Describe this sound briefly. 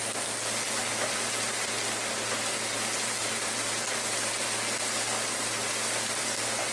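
Fideuà noodles and seafood sizzling steadily in a paella pan on a gas burner as the last of the stock cooks off, over a steady low hum.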